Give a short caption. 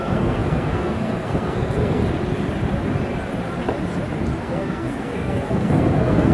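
Indistinct voices over outdoor ambience.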